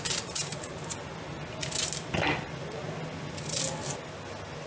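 Small knife cutting chunks off a peeled onion held in the hand: a few short, crisp cutting sounds, with a louder soft knock about halfway through.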